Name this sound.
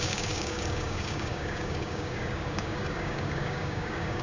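sizzling sauce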